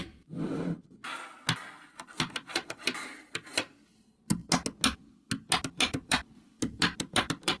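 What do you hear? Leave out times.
Small magnetic balls clicking and snapping together in rapid clusters, with short pauses between, as they are set into a structure.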